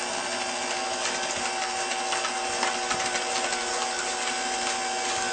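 Electric hand mixer running steadily at low speed, its beaters working through a thick batter in a stainless steel bowl: an even motor hum with a few faint clicks.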